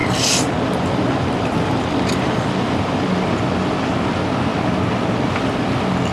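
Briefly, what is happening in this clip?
Steady restaurant dining-room background noise, an even rumble and hiss.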